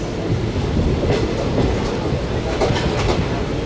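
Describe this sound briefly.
Passenger train running along the track, heard from on board: a steady rumble of wheels on rails with rushing wind noise.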